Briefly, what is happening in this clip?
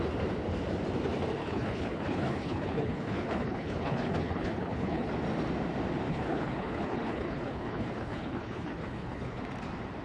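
R160 subway train running into an elevated station and passing close by.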